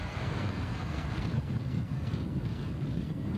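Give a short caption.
Motorboat running at speed, heard from on board: wind buffeting the microphone and water rushing past the hull, over the steady drone of twin 4.3-litre V6 petrol engines.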